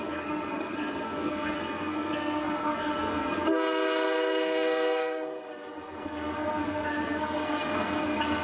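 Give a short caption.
Approaching Canadian Pacific coal train led by GE AC4400CW diesel locomotives: a steady engine rumble that grows louder as the train nears.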